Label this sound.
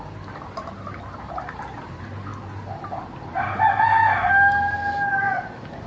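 rooster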